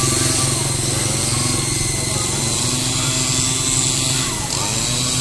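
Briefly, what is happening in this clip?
Esky Lama V4 coaxial RC helicopter in flight: a steady buzzing whine from its electric motors and counter-rotating rotors.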